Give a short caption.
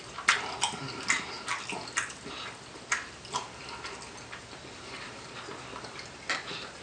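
A person eating quietly, with small clicks of chewing and a plastic fork.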